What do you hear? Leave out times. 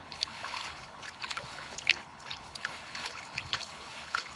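Kayak paddle strokes: the blade dipping and water trickling and dripping off it in short, irregular splashes at an easy, steady pace.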